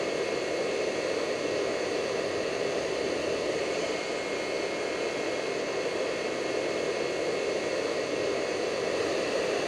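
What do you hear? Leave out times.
Cheap hair dryer running steadily as the blower of a charcoal-briquette furnace made from a steel paint can, forcing air through a steel pipe into the burning charcoal: a steady rushing noise with a thin constant whine.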